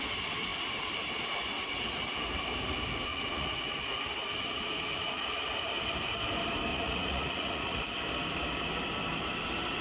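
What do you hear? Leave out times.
Long Island Rail Road M9 electric train pulling out of an underground platform.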